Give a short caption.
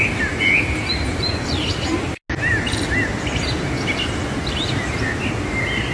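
Whitewater of the Athabasca River rushing steadily through a narrow rock canyon, with small birds chirping again and again over the water.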